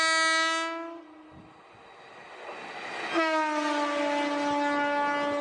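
Horn of an Indian Railways WAP-4 electric locomotive hauling a passenger train: one blast of about a second and a half, then a longer blast from about three and a half seconds in that drops slightly in pitch as the locomotive passes close by. The train's running noise fills the gap between the blasts.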